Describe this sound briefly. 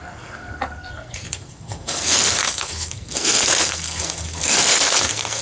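A hen gives a faint short call.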